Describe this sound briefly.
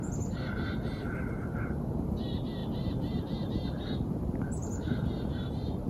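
Small birds calling in repeated short runs of high, quick notes, several runs in a row, over a steady low background rumble.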